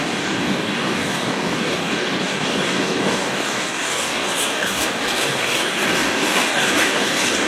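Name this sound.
freight train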